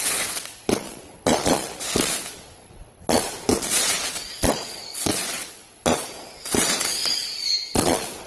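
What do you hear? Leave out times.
Consumer fireworks going off: a long irregular series of sharp bangs and crackling pops.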